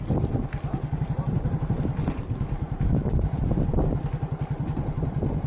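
Motorcycle engine running at low speed with a steady low pulsing, heard from the bike itself. A couple of louder thumps come about two and a half to three and a half seconds in.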